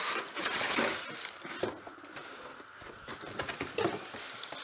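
Cardboard scraping and rustling as a boxed knife sharpener is slid out of a cardboard shipping box, loudest in the first second or so, followed by quieter handling with a few sharp knocks.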